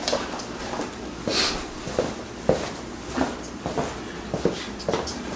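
Irregular soft footsteps and knocks, about two a second, from a man in boots and a large dog moving about a quiet small room.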